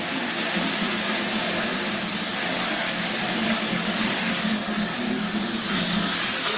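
Shower water spraying steadily, a continuous hiss of running water.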